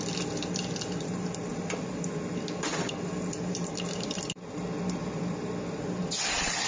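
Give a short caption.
Hot oil sizzling in an aluminium kadhai on a gas stove, a steady hiss over a low hum.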